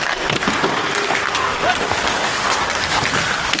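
Ice hockey rink sound: skates scraping the ice and sharp clacks of sticks and puck over arena crowd murmur. The sharpest clack comes near the end.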